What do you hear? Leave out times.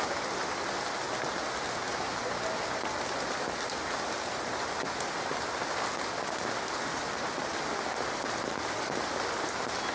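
Steady rain falling, with scattered single drops tapping sharply close by.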